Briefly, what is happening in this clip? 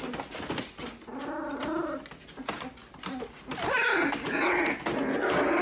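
Boxer puppies growling and whining as they play-wrestle, in a run of short squeaky cries.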